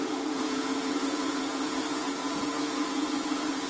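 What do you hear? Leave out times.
VEVOR portable electric hoist/winch motor running steadily, winding in its wire rope to pull a car along.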